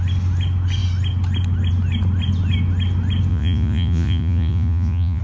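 A songbird singing a fast run of rising whistled notes, about three a second, that grow fainter near the end, over a steady low hum.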